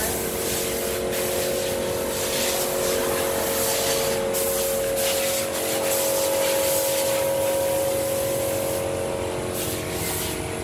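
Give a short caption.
A steady engine or motor hum held at a constant speed.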